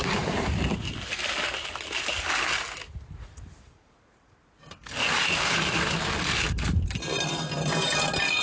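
A metal tray scraping across the brick floor of a wood-fired oven as it is pushed in with a metal rake. The scraping comes in two stretches with a short silence between, and the second has a metallic ringing squeal.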